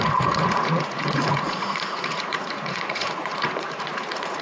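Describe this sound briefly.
Scuba regulator exhaust heard underwater.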